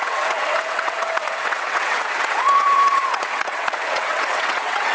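Audience applauding, a dense steady clapping, with one short high held note sounding a little past halfway.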